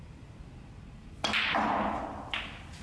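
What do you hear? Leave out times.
A snooker shot.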